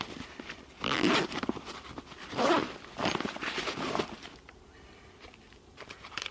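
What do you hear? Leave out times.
A nylon gear pouch being handled and opened, a series of short, noisy rips and rustles as its flap and fasteners are pulled.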